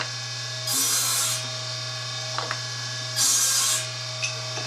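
Table saw running steadily, its blade cutting through small pieces of wood twice, each cut a short burst of about half a second, about a second in and again at about three and a half seconds. Light knocks of wood being handled come in between.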